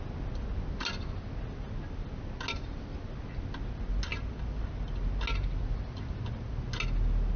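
Five sharp clicks, about one every second and a half: the gas water heater's pilot igniter snapping a spark at the spark rod of the pulled-out burner assembly.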